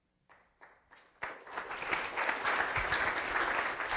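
Audience applauding: a few scattered claps, then full applause breaking out about one and a half seconds in and holding steady.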